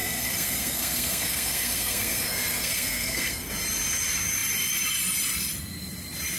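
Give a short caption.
Class 66 diesel locomotive and its loaded freight wagons passing close by: a continuous heavy rolling rumble with steady high-pitched wheel squeal.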